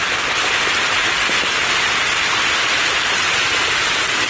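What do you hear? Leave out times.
Water of a thin waterfall streaming and splashing down a wet rock face, a steady rushing hiss.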